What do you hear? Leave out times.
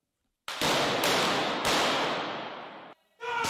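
About six handgun shots in two quick groups, each a sharp bang that rings on in a long echo around a large hall.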